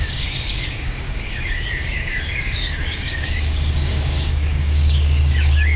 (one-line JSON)
{"title": "rural atmosphere, a. m. - Propach, rural atmosphere, 4 a. m.", "description": "recorded june 1, 2008 - project: \"hasenbrot - a private sound diary\"", "latitude": "50.85", "longitude": "7.52", "altitude": "263", "timezone": "GMT+1"}